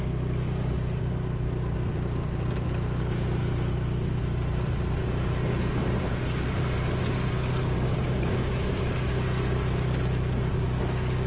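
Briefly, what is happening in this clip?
TVS Jupiter scooter's single-cylinder engine running at a steady cruise, with a constant hum and an even rushing noise beneath it.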